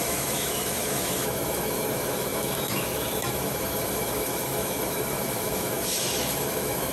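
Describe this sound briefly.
A large pan of water at a rolling boil around a whole conch shell, bubbling and rushing steadily.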